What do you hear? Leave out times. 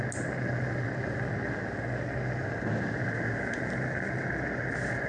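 Steady hiss of a surgical suction tip drawing air and fluid from the mouth.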